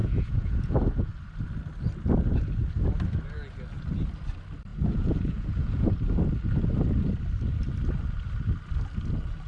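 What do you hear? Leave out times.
Wind buffeting the microphone on an open fishing boat: a loud, uneven low rumble.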